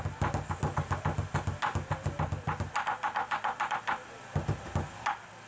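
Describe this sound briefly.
Rapid, rhythmic percussion.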